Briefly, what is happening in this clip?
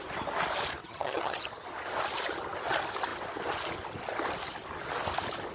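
Seawater sloshing and splashing in a steady rhythm as someone wades forward through the shallows, one splash with each stride. Wind buffets the microphone throughout.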